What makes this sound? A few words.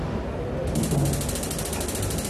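gas stove igniter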